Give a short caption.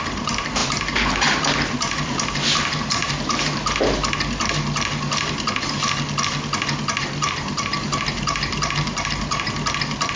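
Homemade gamma-type Stirling engine running slowly under a wick flame, its flywheel linkage and pistons giving a regular light click on each stroke.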